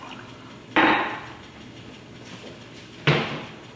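A Bialetti stovetop espresso maker and coffee things being handled at the stove: two short sudden sounds about two seconds apart, each fading over about a second.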